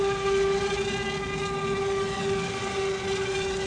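Twin counter-rotating electric motors and propellers of an RC F-35 STOVL model, running at full throttle with the motors vectored down to hover, making a steady whine with even overtones.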